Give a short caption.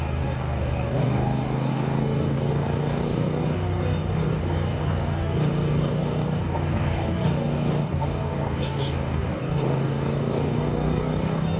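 Triumph Speed Twin 900's parallel-twin engine running under the rider.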